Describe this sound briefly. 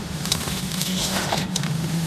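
Hands crushing and crumbling dry, dusty sand-cement chunks, a dense run of gritty crunches and crackles as grit and pieces fall into a metal basin. A low steady hum runs underneath.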